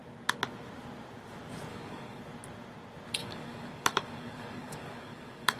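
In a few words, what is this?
computer click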